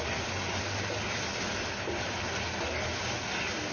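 Thick green mango chutney sizzling as it cooks down to a jam-like consistency in a nonstick pan over a high flame. A wooden spatula stirs it and scrapes the pan a few times.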